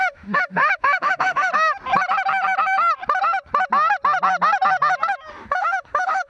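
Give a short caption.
Loud, nonstop honking of a large flock of lesser Canada geese overhead, mixed with hunters blowing goose calls to match them. Many calls overlap at once.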